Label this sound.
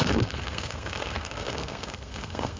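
rustling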